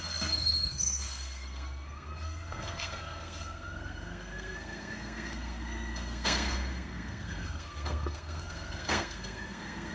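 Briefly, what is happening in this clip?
Automated side-loader garbage truck working: its diesel engine runs and revs, with a whine that rises and falls.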